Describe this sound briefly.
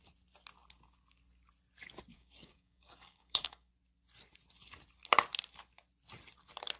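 Clear slime packed with colored beads, squeezed and pressed by hand, giving irregular crunchy crackles and pops.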